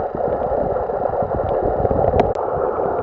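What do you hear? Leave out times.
Steady, muffled underwater noise recorded by a camera below the surface of a lake, with scattered faint clicks and ticks throughout.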